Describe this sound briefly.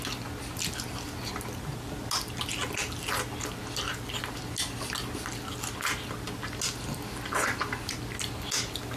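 Close-miked chewing and wet mouth clicks as a man eats fried chicken off the bone.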